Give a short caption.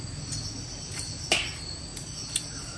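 Insects trilling steadily in one high, thin, unbroken tone, with a few faint sharp clicks.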